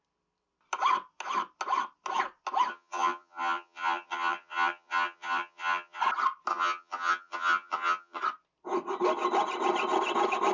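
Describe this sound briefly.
Rasping hand-tool strokes on a small jewelry piece braced against a wooden bench pin.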